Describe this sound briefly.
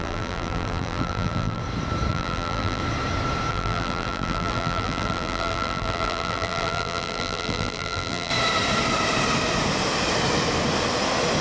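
Taiwan Railways parcel train 4003 passing close by at speed.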